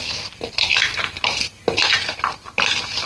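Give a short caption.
Metal spoon stirring a chunky mix of chopped onion, tomato, boiled potato and chickpeas in a mixing bowl.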